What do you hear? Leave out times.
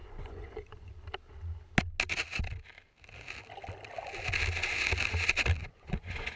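Water sloshing and gurgling heard through an underwater camera housing as a spearfisher swims near the surface, in irregular surges, with sharp knocks and scrapes from handling the speargun.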